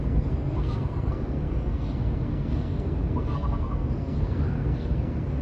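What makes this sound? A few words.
bird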